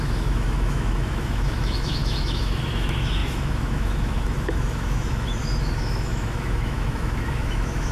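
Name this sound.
songbird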